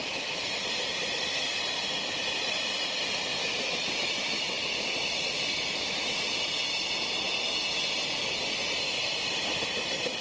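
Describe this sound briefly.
JR Freight container train's Koki flat wagons rolling past at steady speed: a continuous rolling rumble and hiss of steel wheels on rail, with faint clicking over rail joints.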